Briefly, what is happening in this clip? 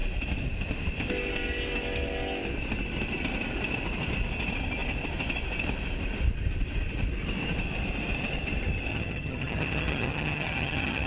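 Freight train cars rolling past on the rails.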